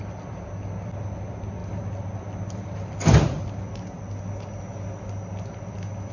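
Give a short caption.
Tap water running into a washroom sink and splashing over hands, over a steady low hum, with scattered small knocks of a bottle and packets being handled.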